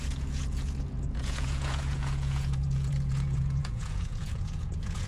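Semi-truck engine idling in a steady low hum that shifts lower and rougher about three and a half seconds in. Scraping and crinkling handling noises sound over it.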